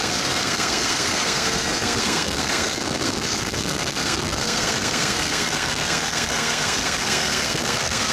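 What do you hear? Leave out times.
Motorcycle engine running under way, with wind rushing over the microphone.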